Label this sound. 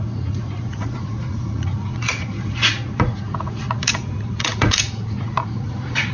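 dispensing gun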